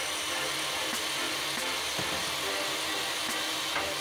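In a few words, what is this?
table saw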